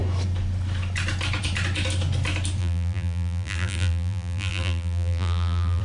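Typing on a computer keyboard: a quick run of keystrokes about a second in, then two short bursts of keys near four and five seconds in, over a faint steady low hum.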